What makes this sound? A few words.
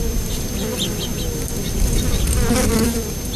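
flying insect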